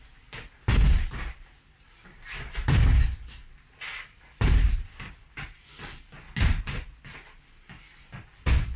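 Boxing gloves landing punches on padded punching bags and a dummy: heavy thuds about every two seconds, with lighter taps and rattles in between.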